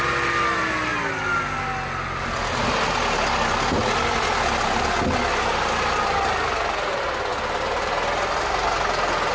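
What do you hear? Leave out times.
Same Argon 80 tractor's diesel engine running under way.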